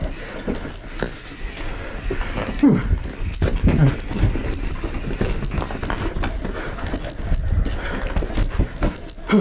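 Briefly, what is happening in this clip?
Electric mountain bike rattling and knocking over rocky singletrack, with tyre and drivetrain noise and, at times, a faint steady whine from the pedal-assist motor. A few short sounds fall in pitch.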